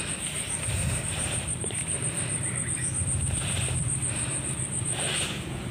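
An insect's high, thin trill in rapid even pulses, stopping shortly before the end, with faint rustling underneath.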